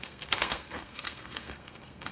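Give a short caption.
Stiff card sticker sheets being shuffled and handled, with light rustles and scattered small taps and clicks of card against card.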